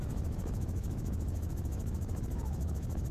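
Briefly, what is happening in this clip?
Helicopter in flight heard from inside the cabin: a loud, steady low drone of engine and rotor with a rapid, even pulsing.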